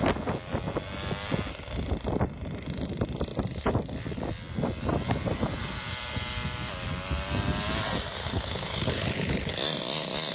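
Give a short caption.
Toyan four-stroke model engine in an RC truck running and revving as the truck drives off, its pitch rising and falling with the throttle, over irregular low thumps.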